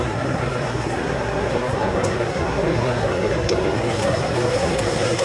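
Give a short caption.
Cornstarch-coated chicken wings deep-frying in a pot of hot oil: steady sizzling and bubbling with small crackles and a steady hum underneath.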